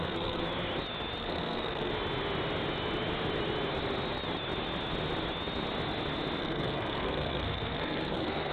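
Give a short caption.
Syma X5C-1 toy quadcopter's small motors and propellers whining steadily, heard through its own onboard camera, the pitch wavering as the motors speed up and slow down.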